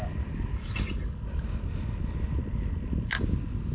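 Steady low rumbling noise on an open boat, with one sharp click a little over three seconds in.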